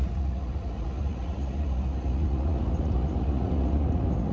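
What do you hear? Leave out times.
Airbus A380 landing rollout heard from inside the cabin: a loud, steady low rumble of engines and runway.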